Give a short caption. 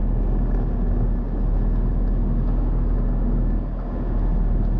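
Railway station ambience: a steady, loud rumble with a low droning hum.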